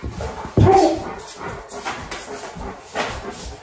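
A dog moving about on a hard floor, with a few faint, scattered light clicks.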